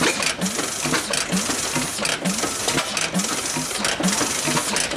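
1912 Reid 15 HP two-stroke oilfield engine running steadily at slow speed, a regular beat a little more than once a second, with lighter clicks between the beats.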